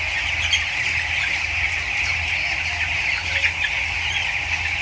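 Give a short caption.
A large flock of broiler chickens calling together: a steady, dense chatter of cheeps and clucks over a low steady hum.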